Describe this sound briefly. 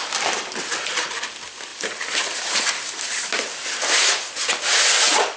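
A cardboard box and plastic packaging rustling and crinkling as an item is pulled out of it.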